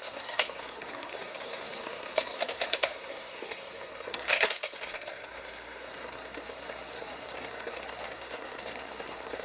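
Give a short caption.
Cheap robot vacuum running with a steady small-motor whine and its side brush spinning, broken by several loud knocks and clatters as it bumps about and is handled and picked up.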